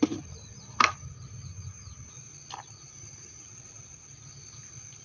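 Two sharp knocks about a second apart and a fainter one a couple of seconds later, from handling while picking chilies, over a steady high-pitched insect drone.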